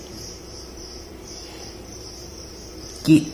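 Steady high-pitched insect trill in the background over a faint low hum.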